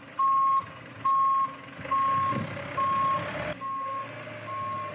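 Remote-control MAN dump truck's reversing beeper sounding a steady single-tone beep about once a second while the tipper bed is raised. A whirring noise swells under the beeps about two seconds in and cuts off suddenly near the end.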